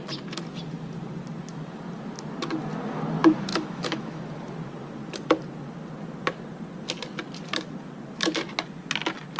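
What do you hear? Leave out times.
Irregular sharp taps and clicks, single and in quick clusters: tree sparrows pecking grain off a concrete floor.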